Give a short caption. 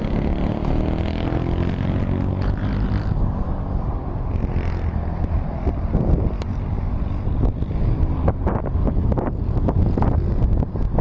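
Kart engine running hard, its pitch rising and falling, mixed with heavy wind noise on the microphone.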